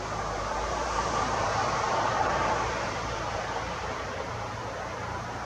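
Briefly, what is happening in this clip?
Steady outdoor background hiss.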